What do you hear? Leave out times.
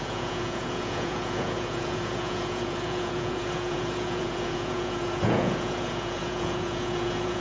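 Sawmill-shop machinery running steadily, a Wood-Mizer band sawmill and a board edger.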